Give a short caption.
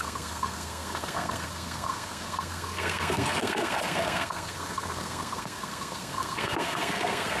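Shallow creek trickling, with bouts of louder gurgling as a plastic water bottle is dipped and filled in it, and a few sharp knocks as the bottle is handled.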